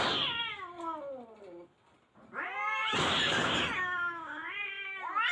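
Cats yowling at each other in an aggressive threat standoff. A long yowl slides down in pitch, and after a brief pause a rising yowl breaks into a harsh screech. Another harsh screech comes near the end.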